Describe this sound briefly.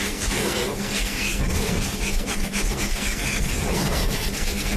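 Fingertips rubbing and scratching over short buzz-cut hair and scalp, a dense scratchy crackle of bristles that runs on with the hand strokes.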